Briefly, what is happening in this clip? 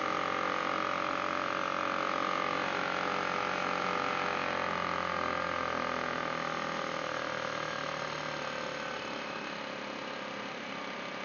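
Honda EU1000 inverter generator's small single-cylinder four-stroke engine running steadily on its freshly cleaned carburetor.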